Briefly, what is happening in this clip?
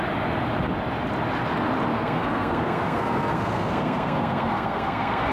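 Jet airliner engines running loud and steady.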